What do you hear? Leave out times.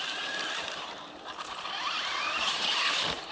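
Traxxas Slash 4x4 electric RC short-course truck driving on a dirt track. Its motor and drivetrain whine rises and falls with the throttle, with frequent sharp knocks and rattles as it runs over the bumps.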